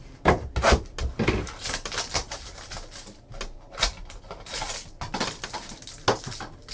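Hands handling a pack of football trading cards: rustling of the wrapper and cards, with irregular sharp clicks and taps as the cards are flicked through and knocked together.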